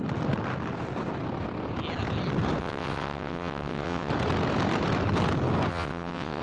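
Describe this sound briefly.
Wind buffeting the phone's microphone on a moving two-wheeler, a loud rushing noise that rises and falls, with the ride's engine and road noise underneath.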